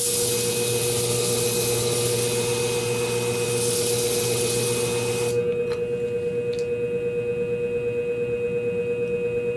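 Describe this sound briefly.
Scimech Flathone shear-sharpening machine running with a steady motor hum.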